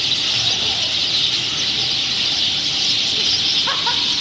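A steady, high-pitched cicada chorus buzzing without a break, with a few short rising calls near the end.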